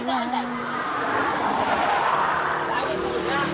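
A vehicle passing on the concrete road. Its tyre and engine noise swells to a peak about two seconds in, then fades.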